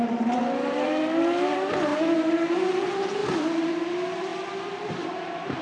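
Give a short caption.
Several Ferrari FXX K EVOs' V12 engines accelerating hard past and away, one after another. Each engine note climbs in pitch, breaks at a gearshift and climbs again, with the cars overlapping and a few sharp cracks from the exhausts.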